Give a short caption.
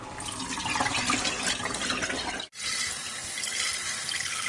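Water sloshing as a gloved hand works raw beef short ribs around in a stainless steel bowl.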